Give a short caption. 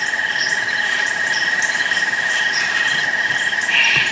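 Insect chorus of crickets.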